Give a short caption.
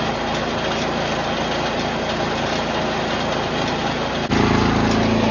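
Four-stroke gas engine of a Toro Power Max HD 828 two-stage snow blower, pull-started cold on choke after priming.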